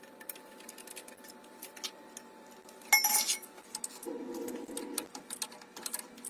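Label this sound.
power tool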